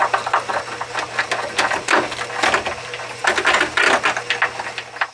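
Hand screwdriver driving screws into a steel door hinge: faint, irregular clicks and short scrapes of the driver and screws against the metal hinge leaf.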